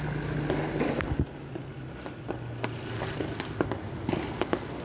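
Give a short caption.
Fireworks and firecrackers going off, many scattered bangs and pops over a steady low hum.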